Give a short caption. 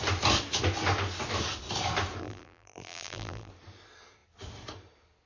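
Irregular rattling and scraping in bursts as a sewer inspection camera's push cable is worked through a drain line.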